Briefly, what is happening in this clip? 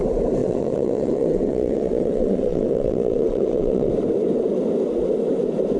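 Steady rush of river water.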